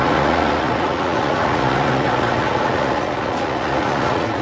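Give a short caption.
Boat engine running steadily.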